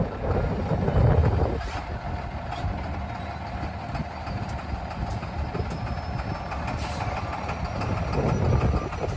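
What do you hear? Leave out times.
Diesel engine of a Kenworth T300 tandem-axle gravel truck running as the truck manoeuvres.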